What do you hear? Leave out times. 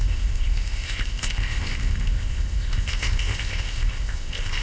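Sea water splashing and sloshing beside a small boat, with a steady low rumble of wind on the microphone and scattered short splashes and rattles as a gull flaps at the surface.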